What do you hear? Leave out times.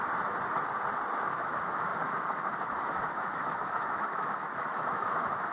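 Steady road and wind noise inside the cabin of a moving vehicle: an even rush with no change in pitch or level.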